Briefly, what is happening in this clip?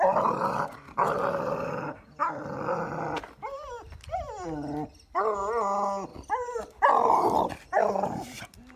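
American Staffordshire terrier on a leash barking and growling at another dog in a long, loud run of barks, the sign of her leash-reactive aggression toward other dogs.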